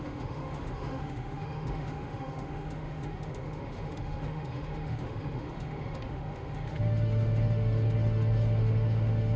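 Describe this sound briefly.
Case IH Magnum tractor engine heard from inside the cab, a steady hum.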